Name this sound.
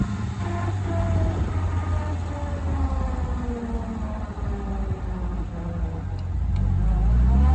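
car engine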